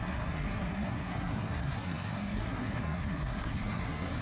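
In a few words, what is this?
locomotive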